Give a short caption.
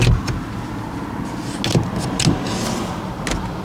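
A string of sharp clicks and knocks at irregular intervals.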